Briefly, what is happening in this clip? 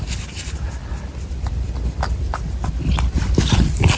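A tabby kitten making a few soft, short murmuring sounds close to the microphone.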